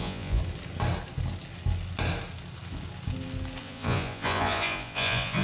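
Chopped onion and whole garlic cloves sizzling in olive oil in a stainless steel pan, while a metal slotted spoon stirs and scrapes across the pan. About seven sharp scrapes are heard, most of them close together in the second half.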